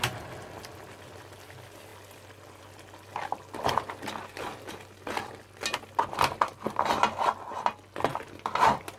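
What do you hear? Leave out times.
Crab and leeks sizzling in a pot.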